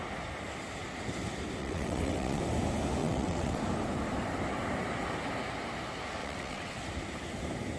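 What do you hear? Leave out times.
Ocean surf: small waves breaking and washing up a sandy beach.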